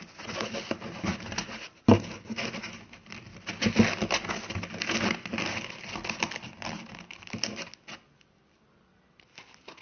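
Emery cloth rustling and crinkling as it is wrapped and pressed by hand around a foam pipe-insulation tube, with a couple of sharper clicks. The handling noise stops about eight seconds in, leaving only faint ticks.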